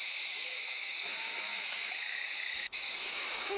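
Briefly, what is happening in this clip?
Mottled wood owl calling.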